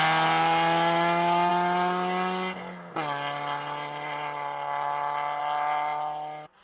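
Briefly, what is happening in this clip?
Rally car engines at high revs: a hatchback rally car passes flat out.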